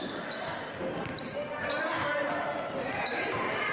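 Basketball game sound on a hardwood court. Sneakers squeak sharply about four times and a ball bounces once a little over a second in, over the murmur of voices from the crowd and players.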